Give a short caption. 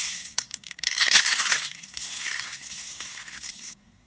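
Soap being crushed.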